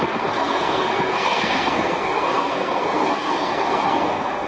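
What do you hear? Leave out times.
The Flying Scotsman, an LNER A3 steam locomotive, approaching and passing at speed with its train of coaches.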